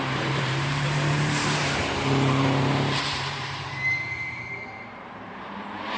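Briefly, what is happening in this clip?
Track-day cars lapping the circuit one after another, engines revving hard with the pitch climbing through the gears and dropping at each shift, the sound swelling and fading as each car goes by.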